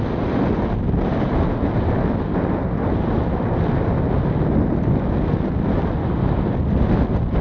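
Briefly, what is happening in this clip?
Wind buffeting a helmet-mounted GoPro's microphone on a downhill mountain bike at speed, mixed with the rumble of tyres over dirt and rocks and the rattle of the bike, with scattered small knocks.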